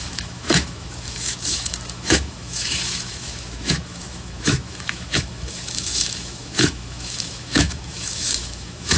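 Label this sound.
slime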